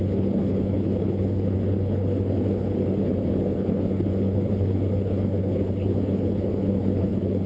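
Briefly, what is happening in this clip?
Beech 1900D's twin Pratt & Whitney PT6A-67D turboprop engines and propellers, heard from inside the cockpit as a steady, unchanging drone with a low hum.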